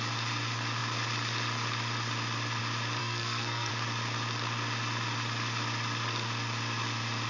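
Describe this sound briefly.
Engine of a vehicle driving at a steady speed: a constant low hum with steady overtones, heard from a camera mounted on the vehicle.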